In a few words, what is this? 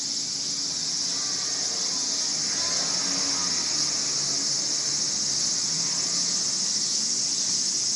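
cicada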